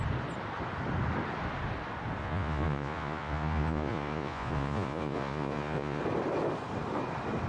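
Distant twin jet engines of an F/A-18F Super Hornet taxiing, a steady rushing noise, with wind buffeting the microphone.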